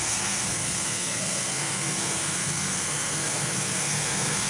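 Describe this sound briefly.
Fiber laser cutter working 10 mm carbon steel.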